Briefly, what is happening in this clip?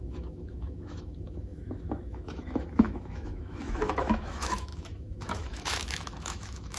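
A cardboard gift box being handled.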